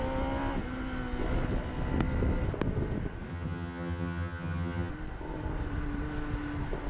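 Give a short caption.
Kawasaki ZX-10R's inline-four engine running while riding, with wind rush over the microphone.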